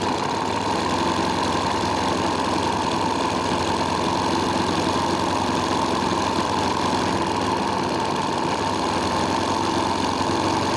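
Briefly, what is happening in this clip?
Sewing machine running fast and steadily while doing freehand hoop embroidery.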